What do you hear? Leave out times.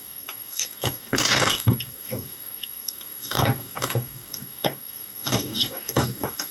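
Scattered light taps and rustles from card and a roll of adhesive tape being handled while the card's edges are taped.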